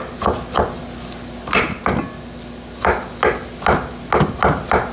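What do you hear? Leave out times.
Kitchen knife chopping avocado on a wooden cutting board.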